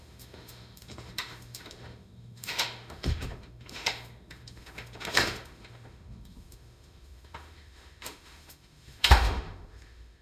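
A door being opened and handled, with a series of clicks and knocks, then one loud thump about eight and a half seconds in.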